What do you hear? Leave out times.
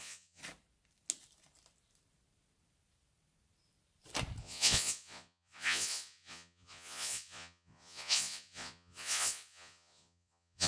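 Crunchy slime studded with small beads being squeezed, stretched and folded by hand: bursts of crackling, popping and sticky tearing as the slime is worked.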